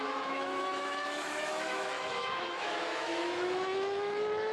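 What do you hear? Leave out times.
Several single-seater racing car engines at high revs, overlapping as the cars pass. Each engine note climbs steadily through a gear and drops sharply at the upshift, over and over.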